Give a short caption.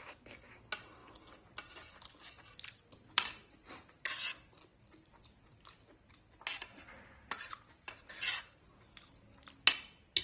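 Metal fork scraping and clicking against a plate while twirling instant noodles, in short irregular scrapes and sharp taps.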